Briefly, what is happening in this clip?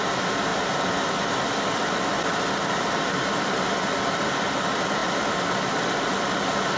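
Small vent fan running steadily, a constant hum with hiss.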